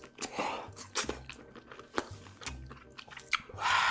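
Close-miked chewing of a mouthful of cheese-coated corn dog: soft, wet mouth clicks and smacks. Near the end comes a louder rushing noise.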